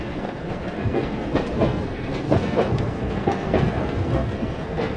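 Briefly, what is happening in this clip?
Heritage diesel railcar heard from inside the passenger saloon.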